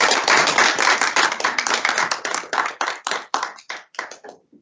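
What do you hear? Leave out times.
Small audience applauding.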